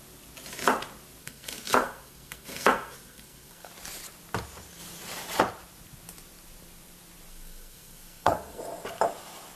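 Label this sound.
knife chopping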